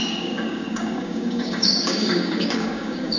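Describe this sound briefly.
Table tennis rally in a sports hall: players' shoes squeak sharply on the hall floor several times.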